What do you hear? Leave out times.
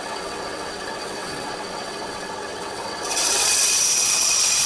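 Electric saw cutting a curve into a handle.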